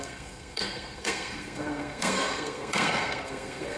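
Four sharp metallic clinks of hand tools against engine fittings, unevenly spaced, each with a brief ring.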